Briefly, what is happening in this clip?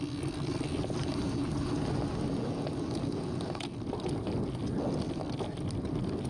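Mountain bike ridden fast over a rough dirt trail: tyres rolling on packed dirt and loose stones, with frequent clicks and rattles from the bike over bumps, and wind on the microphone.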